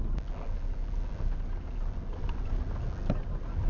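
Wind buffeting the microphone: a loud, steady low rumble that wavers in level.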